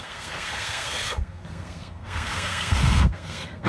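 Puffs of breath blown close to the microphone, with a rushing hiss and a low rumble: a long puff, a second one about two seconds in, and a short one near the end.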